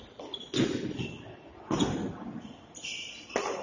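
Badminton rackets striking a shuttlecock three times in a doubles rally: sharp hits about 1, 2 and 3.3 seconds in, each echoing in the large hall.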